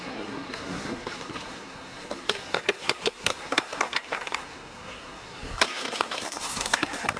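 Skateboard wheels rolling on rough ground. A string of sharp clacks from the board comes from about two to four and a half seconds in, and one louder clack comes near six seconds.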